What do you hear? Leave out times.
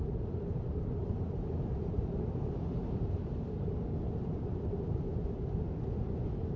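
Steady road and tyre noise inside the cabin of a Tesla electric car cruising at about 70 mph, a low, even rumble with no engine note.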